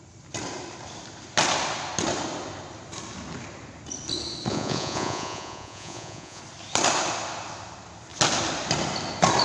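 Badminton rally: a string of sharp racket strikes on the shuttlecock, several of them loud and echoing in the large hall, with a few brief high squeaks of shoes on the court.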